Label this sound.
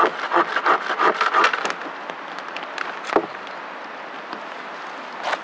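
hand saw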